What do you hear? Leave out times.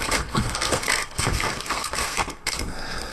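Foil-wrapped Metal Universe hockey card packs crinkling and tearing as a hobby box is opened and the packs are handled and ripped open, a continuous run of irregular crackles and small clicks.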